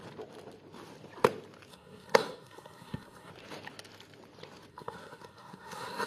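Cardboard parcel being pried and torn open by hand: rustling and tearing of packing tape and cardboard, with two sharp snaps about a second apart, the first about a second in. Crinkling of newspaper packing comes near the end.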